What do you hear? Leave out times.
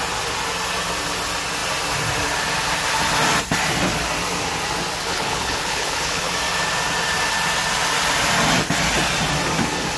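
Carpet-cleaning extraction wand pulling water and air through wet carpet: a steady rushing hiss of vacuum suction that rises and falls as the wand is stroked back and forth.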